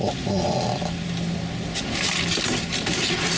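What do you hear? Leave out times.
Handling noise from a cardboard box and the plastic film wrapped around an RC crawler inside it: quiet rustling and scraping.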